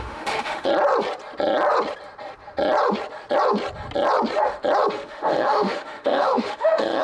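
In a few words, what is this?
dog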